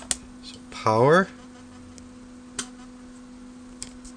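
A steady low electrical hum, holding one pitch, with two faint clicks.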